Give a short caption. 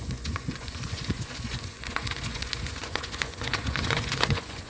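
Bicycle tyres rolling over a sandy dirt track.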